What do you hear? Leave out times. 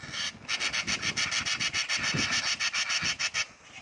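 Eurasian magpies chattering.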